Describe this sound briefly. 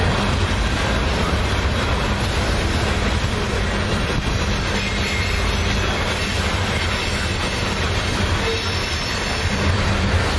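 Loaded coal hopper cars of a Union Pacific coal train rolling past steadily, a continuous rumble of steel wheels on rail with faint high wheel squeal.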